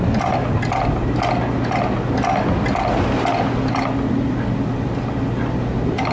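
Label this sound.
magnet motor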